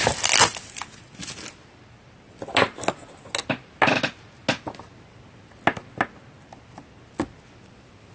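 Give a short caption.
Plastic stamp-set sheets and packaging rustling and crinkling as they are handled.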